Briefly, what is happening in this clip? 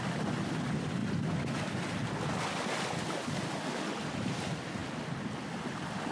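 Bow wave rushing and hissing along the hull of an X-41 sailing yacht moving through the sea, with wind buffeting the microphone.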